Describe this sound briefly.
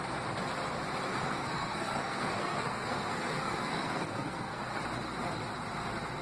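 Panzer 38(t) tank's engine and tracks running steadily as it drives, heard from on board.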